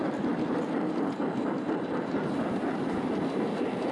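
G scale model freight train, drawn by a steam locomotive, rolling past on metal track, its wheels clicking steadily over the rail joints. A high hiss joins in a little past halfway.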